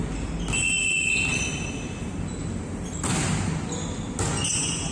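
A volleyball being hit, with two sharp hits about three and four and a half seconds in, and sneakers squeaking on the court floor, all echoing in a large sports hall.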